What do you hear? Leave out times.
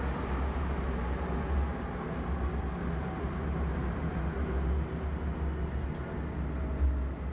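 M4 line metro train running at speed, heard from inside the passenger car.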